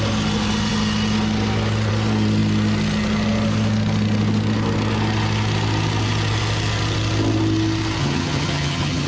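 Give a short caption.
Gas-powered vibratory plate compactor running with a steady drone as it is walked over the crushed-gravel base of a sidewalk form, compacting the base before the concrete is poured.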